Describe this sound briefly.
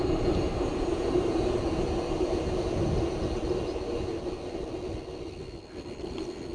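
Electric bike's drive motor whining at a steady pitch while riding, over wind rumbling on the microphone.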